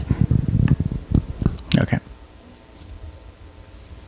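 Microphone handling noise: low rumbling knocks and a few sharp clicks for about two seconds as a handheld microphone is handled, followed by faint room tone.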